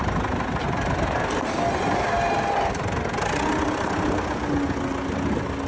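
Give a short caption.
Diesel engine of an old tractor carrying an IFRON 204D front loader, running steadily, with its pitch shifting now and then as the loader works.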